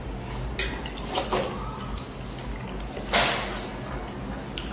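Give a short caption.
Fingers mixing and scooping rice across a stainless steel plate: scattered scrapes and light clinks on the metal.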